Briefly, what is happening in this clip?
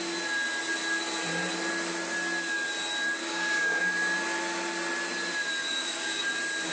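Oreck XL5 upright vacuum cleaner, fitted with a new pattern brush roll, running steadily on a deep rug: an even motor whine over a rushing hiss, its lower hum coming and going as the load changes.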